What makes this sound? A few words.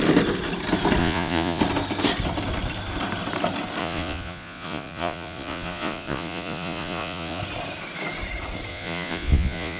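RC car motor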